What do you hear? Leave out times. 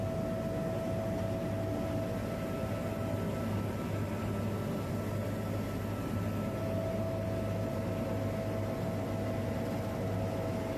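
Loud helicopter cabin noise heard with the side door open: a steady turbine whine over the deep drone of the engine and rotor.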